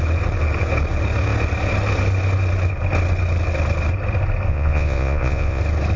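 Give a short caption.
Onboard sound of a Florida Spec Modified (sling shot) race car's engine running hard on a dirt oval, loud and steady.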